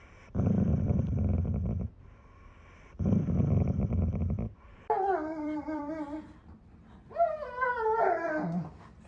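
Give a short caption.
Golden retriever growling in three long, low grumbles while being petted, a grumbling complaint from a dog that still wants the petting.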